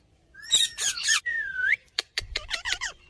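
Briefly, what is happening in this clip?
Indian ringneck parrots calling in repeated bursts of rapid, high squawks and chatter, with short pauses between the bursts.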